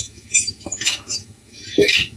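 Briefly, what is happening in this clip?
Tarot cards being handled: faint, scattered clicks and brief soft slides as the cards are moved on the deck one at a time.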